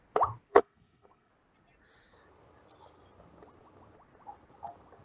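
Two short knocks about a third of a second apart, half a second in, followed by faint scattered clicks.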